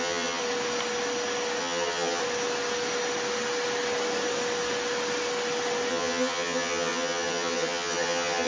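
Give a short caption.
A Kärcher WD1 wet-and-dry vacuum cleaner running steadily with a high whine.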